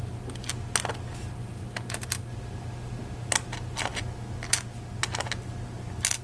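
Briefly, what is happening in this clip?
Small metal clicks and taps from lock pins and a fine tool on an aluminium pinning tray while a Medeco Biaxial lock cylinder is taken apart. The clicks are scattered, with a couple of quick runs of rattling taps.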